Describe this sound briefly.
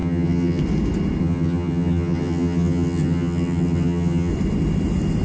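Steady low roar of a jet airliner's engines and rushing air heard from inside the passenger cabin, on final approach with flaps extended, before touchdown. A faint steady high whine rides over it.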